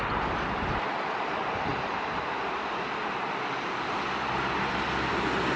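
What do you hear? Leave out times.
ED4M electric multiple unit running along the track.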